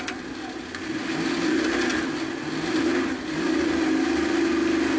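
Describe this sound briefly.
Race truck's engine at racing speed, its note climbing and falling again and again as the driver accelerates and lifts off.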